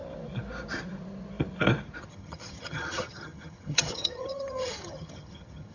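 A cat's paw swat landing on a French bulldog with a short thump about four seconds in, followed by a brief whine from the dog that rises and then falls. Light taps come earlier as the animals shift on the bed.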